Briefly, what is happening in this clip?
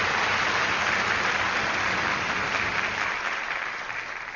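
Low hum with faint ticks from the motor-driven mechanism of a mechanical nativity scene.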